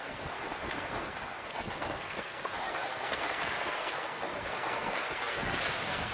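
Choppy water splashing and lapping against wooden pilings, with wind buffeting the microphone.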